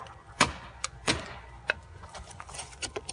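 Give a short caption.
A small sledgehammer striking plastic felling wedges driven into the back cut of a large oak, with sharp blows in quick runs of a few strikes and pauses between.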